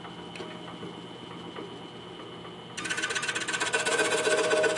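DeWalt scroll saw: a quiet steady hum at first. About three seconds in, it turns much louder with a rapid rasping stroke as the blade starts cutting into a small piece of wood.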